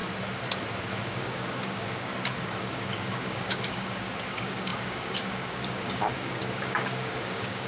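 Close-up eating sounds: scattered small clicks and smacks of people chewing, with two slightly louder clicks near the end, over a steady low hum.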